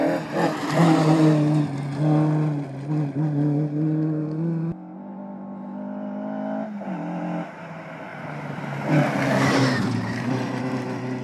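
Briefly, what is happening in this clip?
Mk2 Ford Escort rally cars passing one after another at speed on a gravel stage, their engines revved hard, the pitch climbing and dropping as the drivers accelerate and lift.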